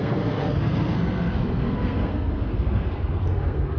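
Airplane flying over: a steady, loud rumble of aircraft engine noise, heaviest in the low end.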